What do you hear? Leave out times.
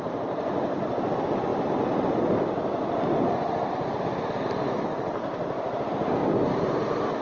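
Wind and ride noise on a helmet microphone while riding a Honda CBR250 motorcycle slowly through traffic, a steady muffled rush with the engine running underneath.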